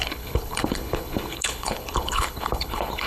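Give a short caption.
A person chewing fried dried seasoned squid, with many small crisp crunches and mouth clicks.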